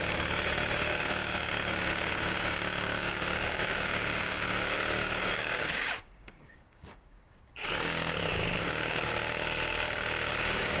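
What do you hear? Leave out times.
Milwaukee M18 Fuel Sawzall cordless reciprocating saw cutting through dense, wet green wood with a heavy-duty wood blade, a steady rattling buzz of fast blade strokes under heavy load.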